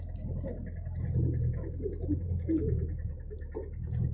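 An off-road jeep's engine running at low speed as it crawls over a rough dirt track, a steady low drone with quick, irregular clicking and rattling over it.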